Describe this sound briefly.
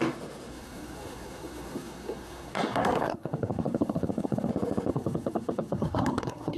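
Felt-tip marker scribbling on paper on a wooden table.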